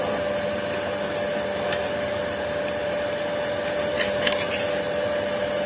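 Steady kitchen hum with one constant tone and a faint hiss, from the stove area as masala cooks on a low gas flame. Two light clicks about four seconds in, as spices are spooned into the kadhai.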